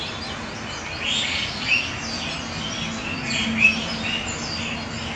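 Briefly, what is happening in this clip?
Many small birds chirping busily, quick high calls overlapping.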